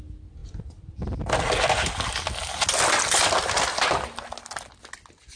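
A car tyre rolls over cardboard Sihirli Kutu candy boxes and crushes them and their wrapped candy and toys. It makes a dense crackling and crunching that starts about a second in, lasts about three seconds, and then tapers off. A low rumble comes before the crunching.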